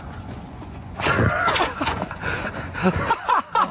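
Young men laughing: a loud drawn-out vocal outburst about a second in, then a run of short laughs near the end, over a low background hum.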